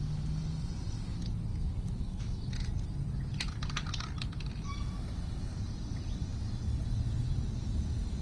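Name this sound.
spray can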